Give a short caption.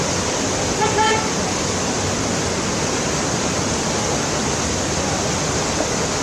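Steady hiss of heavy rain and water on a flooded street.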